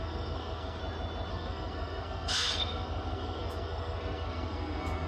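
Diesel locomotive of a container freight train running at a distance, a steady low pulsing rumble. About two and a half seconds in comes a short, sharp burst of air hiss, typical of the locomotive's air brakes venting.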